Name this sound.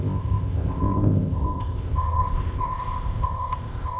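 backup alarm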